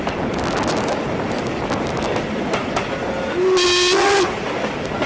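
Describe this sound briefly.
Heritage train coach running along the track, wheels clicking over the rail joints.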